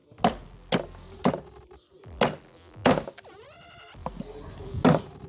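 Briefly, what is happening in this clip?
Homemade meat cleaver, made from old chainsaw blade steel, chopping through a bone-in cut of meat onto a wooden cutting board. About ten sharp chops.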